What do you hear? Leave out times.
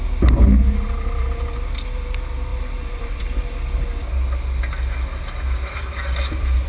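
A vehicle engine idling steadily.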